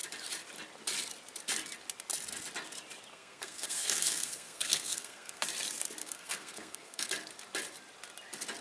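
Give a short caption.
Metal tongs shifting lit charcoal briquettes on a wire grate: irregular clicks and knocks with crunchy scraping, louder in two stretches.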